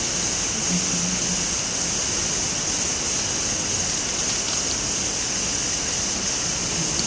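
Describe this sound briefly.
Steady background hiss of the recording with a faint low hum coming and going; the wooden needles and yarn make no distinct clicks.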